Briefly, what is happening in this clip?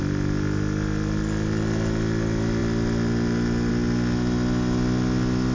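Stock-exhaust 100 cc motorcycle engine accelerating in third gear, its revs and pitch climbing steadily the whole time. It pulls toward, but does not reach, its 8000 rpm rev cut.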